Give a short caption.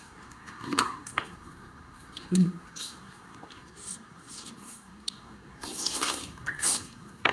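Scattered eating sounds: short mouth smacks and chewing, with spoons clinking and scraping against plastic bowls of rice.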